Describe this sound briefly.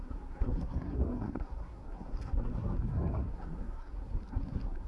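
Strong onshore wind buffeting the microphone in gusts, with water slapping against a fishing kayak's hull and a few light clicks from handling gear.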